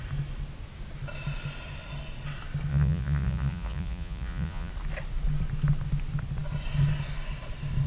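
Sea water sloshing against a camera held half-submerged at the waterline, a steady low churning. Three drawn-out tones, each about a second long, sound above it near the start, about 1.1 s in and about 6.5 s in, with a short rising squeak near the end.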